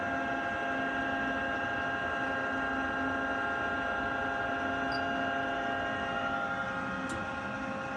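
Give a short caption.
Takisawa TC-20 CNC lathe running under power: a steady machine hum with several whining tones held level.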